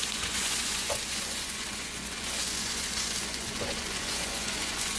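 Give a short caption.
Veggie chicken patties, spinach and red onion sizzling steadily in a nonstick frying pan while being stirred and turned.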